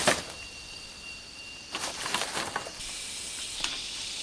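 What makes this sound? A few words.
bamboo chopping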